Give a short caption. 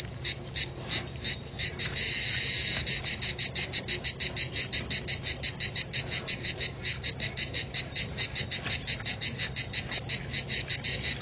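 Cicadas singing.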